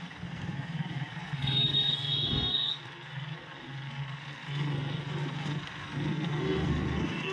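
Motorcycle engine running steadily while ridden through road traffic, its low hum swelling and easing. About one and a half seconds in, a high-pitched beep sounds for just over a second.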